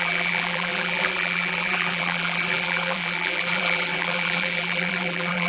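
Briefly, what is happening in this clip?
Electric orbital sander starting up.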